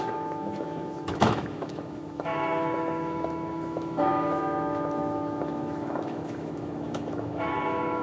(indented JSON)
{
  "title": "Maastricht, Pays-Bas - Uninvited to a wedding",
  "date": "2018-10-20 15:40:00",
  "description": "Het Vagevuur. After a wedding, a small group of elderly people discuss. They are stilted. The atmosphere is soothing and warm.",
  "latitude": "50.85",
  "longitude": "5.69",
  "altitude": "57",
  "timezone": "Europe/Amsterdam"
}